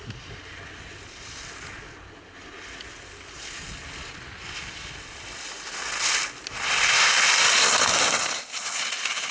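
Wind and water noise over a low steady hum, the rush swelling loudest about six and a half to eight and a half seconds in.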